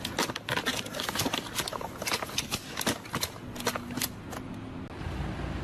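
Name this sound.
power drill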